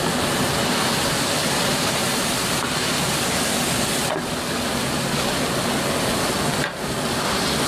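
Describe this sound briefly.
Beef burger patties sizzling on a flat-top griddle.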